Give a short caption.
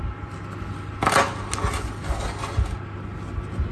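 Fingers tapping and rubbing the dry, floured crust of a round loaf of banana bread in a metal baking tray.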